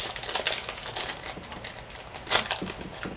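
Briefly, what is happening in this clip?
Plastic-foil trading-card pack wrappers crinkling and tearing, a dense run of quick crackles through most of the stretch.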